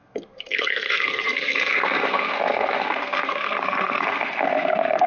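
Liquid being poured in a steady stream, filling a container; the tone of the filling rises and grows louder about four and a half seconds in.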